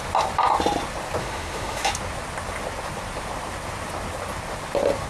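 A few sharp clinks and knocks on a stainless steel bowl as ginger-garlic paste is added over raw meat and sliced onions. There is a quick cluster about half a second in, a single one near the middle, and two more near the end.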